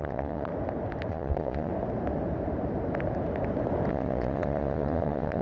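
Waterfall cascading over rocks: a steady rush of white water, with scattered sharp splashes through it.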